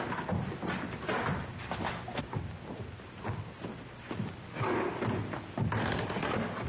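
Shuffling footsteps, bumps and knocks, with grunts of effort, from people hauling a limp body.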